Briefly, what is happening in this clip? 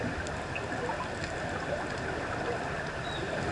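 Underwater reef ambience heard through a camera's waterproof housing: a steady, muffled wash of water noise with a few faint scattered clicks.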